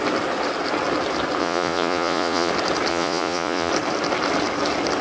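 Carrot strips simmering in melted jaggery syrup in a pot, the syrup bubbling steadily with a fine crackle.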